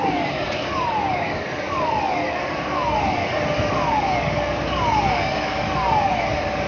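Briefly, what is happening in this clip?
Steady machinery hum of port cargo-handling equipment.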